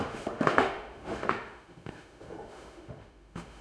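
A large fabric Rossignol Hero travel bag being handled: three sharp swishes and thumps of its material in the first second and a half as the top section is lowered, then quieter rustling.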